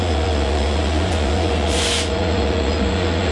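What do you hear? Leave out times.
A train at a railway station.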